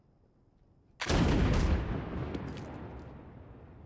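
A single pistol shot about a second in, sudden and loud, its echo dying away over the next two seconds.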